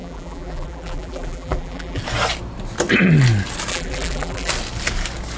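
Cardboard trading-card box being picked up and handled, with rustling and rubbing of the box and its wrapping. A short falling squeak-like tone sounds about two and a half seconds in.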